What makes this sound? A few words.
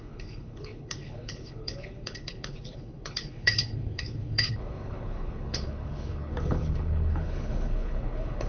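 mixing bowl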